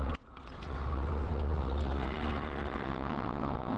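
Street traffic noise, like a car going by: the sound drops out briefly just after the start, then an even rushing noise builds over the next two seconds and holds.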